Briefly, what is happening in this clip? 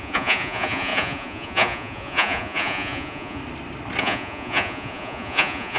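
Excavator chopping an old oil palm trunk into chips with its bucket.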